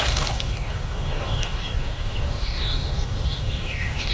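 Wild songbirds chirping and singing over a steady low outdoor rumble, with a falling whistled phrase at the start and again near the end. A brief rustling, splashy burst is heard right at the start.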